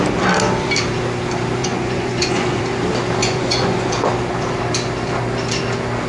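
Sharp, irregular ticks and clicks, about two a second, from a copper heating pipe being frozen solid by a CO2 dry-ice pack while ice builds up inside it. A steady low hum runs beneath, and a couple of louder knocks come right at the start.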